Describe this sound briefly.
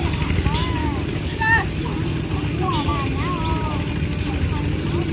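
A small engine running steadily throughout.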